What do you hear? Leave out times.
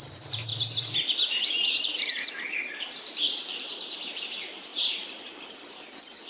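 Birdsong: many birds chirping, with quick high chirps and fast trills overlapping.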